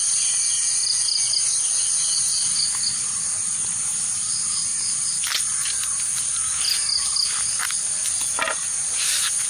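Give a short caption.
Forest ambience: insects trilling steadily at a high pitch.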